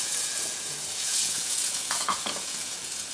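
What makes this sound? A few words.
cooking pot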